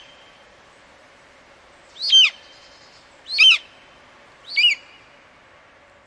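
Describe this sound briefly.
A bird calling.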